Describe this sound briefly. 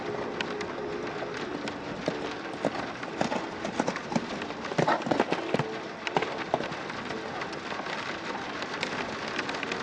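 Steady heavy rain pattering close to the microphone.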